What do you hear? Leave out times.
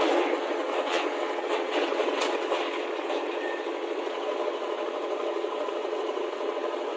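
Diesel engines of a JCB backhoe loader and a tractor running steadily, with irregular clanks and rattles as the backhoe works.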